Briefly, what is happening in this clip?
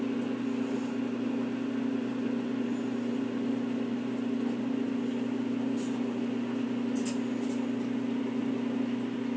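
Steady low machine hum, with a few short sharp clicks over it.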